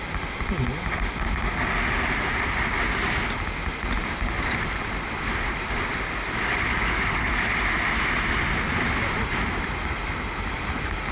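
Steady rush of white water pouring over a river weir, swelling louder twice, with wind buffeting the microphone. A few short clicks and knocks in the first two seconds.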